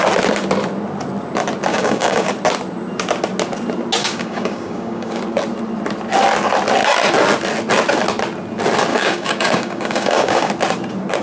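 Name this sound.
balloon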